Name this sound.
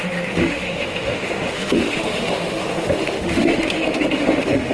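running water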